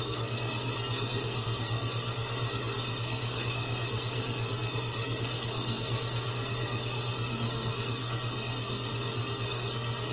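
Steady low machine hum with a rapid flutter and several faint constant whining tones above it, unchanging throughout; the pen being worked into the audio port is not heard distinctly over it.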